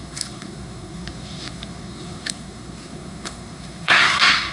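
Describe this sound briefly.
A spoon and small plastic slime tubs being handled: scattered clicks and taps, with crackly, crunching scrapes as clay is scooped out with the spoon.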